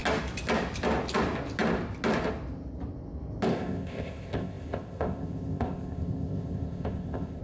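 A rapid string of about eight gunshots over two and a half seconds, then a single shot about a second later, each followed by a short echo.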